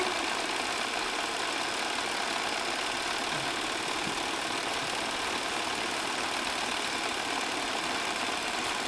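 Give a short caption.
Steady hiss with a few short, faint voice-like sounds gliding up and down in pitch.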